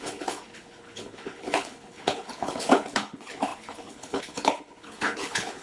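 Scissors slitting the packing tape on a cardboard box and the cardboard flaps being pulled open: a string of irregular scrapes, rips and knocks.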